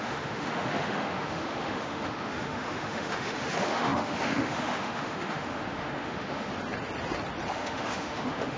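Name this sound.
waves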